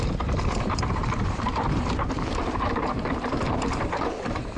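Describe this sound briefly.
Mountain bike riding down a rough stone and cobbled track: tyres rumbling and clattering over rocks, the bike rattling with many quick knocks, and wind buffeting the microphone.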